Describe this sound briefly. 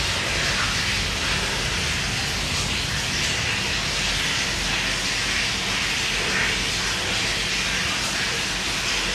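Steady background hiss.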